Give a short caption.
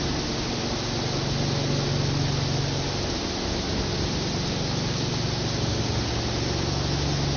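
Water jets from a WashTec SoftCare 2 Pro rollover car wash gantry hissing steadily onto a car, over the low hum of the machine's pump and motors, which drops out and returns several times.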